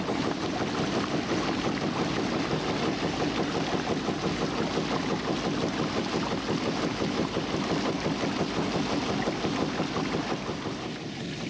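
Small boat's engine running steadily, heard from on board, with a fast, even pulsing; it eases off a little near the end.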